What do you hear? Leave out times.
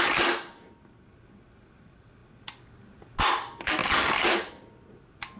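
Browning BPS 12-gauge pump-action shotgun being dry-fired.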